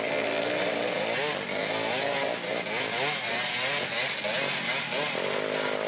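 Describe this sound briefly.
Enduro dirt-bike engines running at high revs as the bikes ride through a shallow stream, with water splashing around the wheels.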